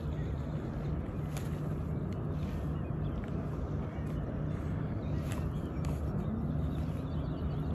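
A steady low outdoor rumble with a faint steady hum underneath, and a few faint ticks.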